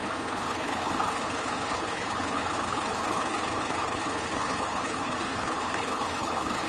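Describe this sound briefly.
Super 8 film projector running with a steady mechanical whirr and clatter.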